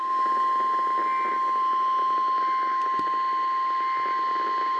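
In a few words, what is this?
weather radio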